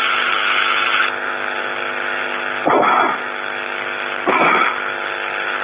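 Steady hum and hiss on an open spacewalk radio communications loop, broken three times by short bursts of radio noise.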